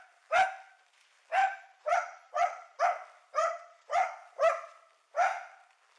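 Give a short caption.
A dog barking repeatedly at strangers in the house: about a dozen short, sharp barks in quick runs.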